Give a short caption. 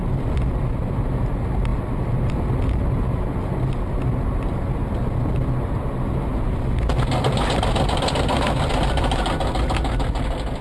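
Car engine and road noise recorded by a dashcam inside a moving car.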